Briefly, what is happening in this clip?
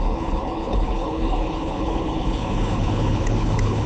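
Riding a bicycle along city streets, heard on a camera carried on the bike: a steady rumble of wind and road noise, with frequent small clicks and rattles. Passing cars' engines hum briefly a few times.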